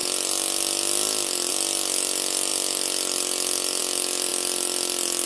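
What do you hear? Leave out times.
Micro piston air engine running at high speed on compressed air from a beer-can air tank: a steady buzzing hum over a loud hiss of air. It starts suddenly and holds an even pitch, with a few brief dips in speed.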